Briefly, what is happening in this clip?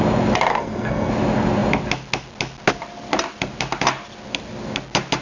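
Small, sharp clicks of plastic and metal parts of a KSC Glock 18C airsoft pistol being worked by hand during disassembly. An uneven burst of clicks comes faster and faster.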